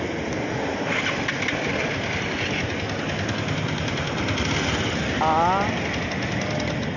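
Bajaj DTS-i single-cylinder motorcycle engine idling steadily, a fast even run of firing pulses.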